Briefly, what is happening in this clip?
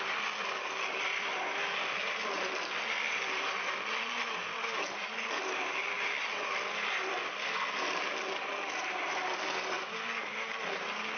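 Handheld immersion blender running continuously in a stainless steel pot, pureeing thick, chunky huckleberry barbecue sauce, its motor pitch wavering as the blade works through the berries.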